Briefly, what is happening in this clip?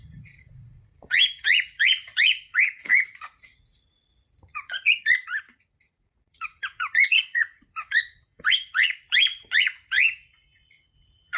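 Young cockatiel singing.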